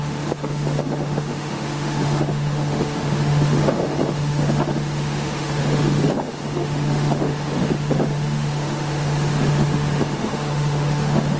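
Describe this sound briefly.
Boat engine running steadily with a low drone, under wind buffeting the microphone and the rush and splash of the boat's wake.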